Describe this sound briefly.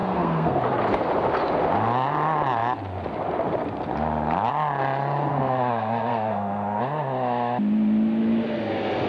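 Rally car engines revving hard on a gravel stage, the pitch rising and falling through throttle and gear changes.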